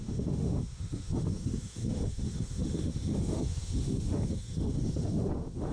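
Electric RC helicopter (Align T-Rex 450) flying, its motor and rotor giving a high, wavering whine that is strongest midway as it passes close. Heavy gusty wind rumble on the microphone is louder than the whine.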